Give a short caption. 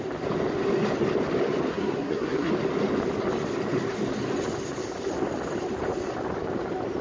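Series 900 electric multiple unit of the Belo Horizonte metro running along the line, with a steady rumble of wheels on rail and recurring rail clicks.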